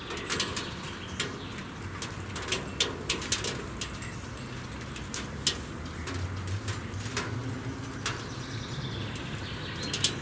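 Birds calling: pigeons cooing low, with many short, sharp chirps from small birds scattered throughout.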